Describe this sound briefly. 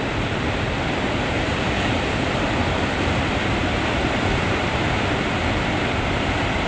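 Ocean surf breaking: a steady rush of large waves.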